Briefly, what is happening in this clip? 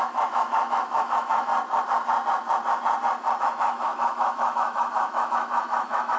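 On30-scale model train running along the track: a steady whir from its small motor and gears with fast, even clicking, the pitch sinking slightly and the level easing off over the stretch.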